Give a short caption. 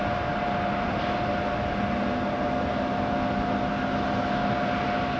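Steady drone of shipyard machinery, with a steady hum and a lower tone running under an even noise and a few faint knocks.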